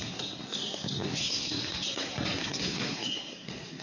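Futsal balls being kicked and bouncing on an indoor court floor: a run of irregular sharp knocks.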